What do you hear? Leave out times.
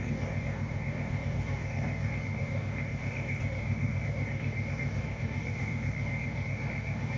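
1979 Pontiac Trans Am's 403 Oldsmobile V8, bored .030 over with a mild cam and breathing through headers and Flowmaster mufflers, idling with a regular pulse as the car rolls slowly.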